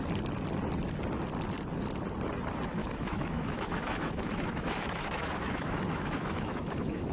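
Strong wind buffeting the microphone on an open fishing boat in a rainstorm at sea: a dense rushing noise with rapid irregular tapping of rain and spray. It drops off sharply near the end.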